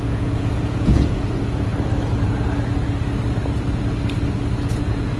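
Fire engine ladder truck's diesel engine idling with a steady low hum, with a brief louder thump about a second in.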